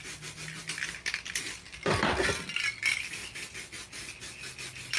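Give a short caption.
Spray paint cans hissing in short bursts. Between them come sharp metallic clinks and knocks as the cans are picked up and set down on the work surface.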